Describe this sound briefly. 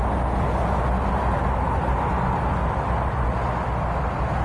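Steady multi-lane highway traffic going past: tyre noise and engine rumble from cars and heavy trucks, swelling as big vehicles pass.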